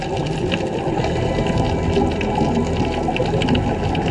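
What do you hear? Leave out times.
Underwater sound on a diver's camera: gurgling scuba regulator exhaust bubbles over a steady fine crackle of clicks from the reef.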